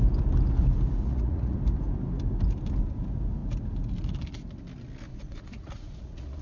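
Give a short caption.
Car driving, heard from inside the cabin: steady rumble of tyres on the road and engine.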